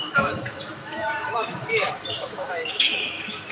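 Voices chattering in a large indoor sports hall, with several sharp smacks from badminton play.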